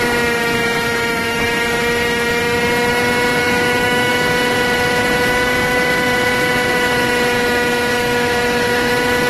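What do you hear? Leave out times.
Electric motor and propeller of an AXN radio-control plane heard from an onboard camera, running as a steady whine.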